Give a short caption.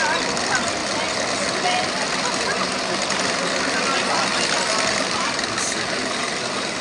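Street noise: a steady hum of traffic with indistinct voices of people nearby mixed in.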